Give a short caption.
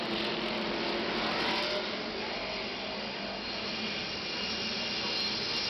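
NASCAR Nationwide Series stock cars' V8 engines running at speed on the track, a loud continuous drone as the cars pass.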